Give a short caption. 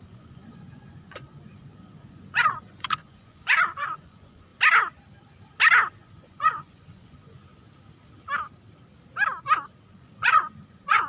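Grey francolin calling.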